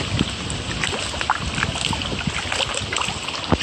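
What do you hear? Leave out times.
Water splashing and lapping against the rocky shore as a hooked fish thrashes at the water's edge, with many small irregular splashes.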